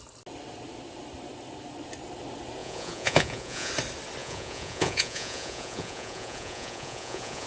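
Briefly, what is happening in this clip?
Pot of chicken pelau simmering, a steady bubbling of liquid.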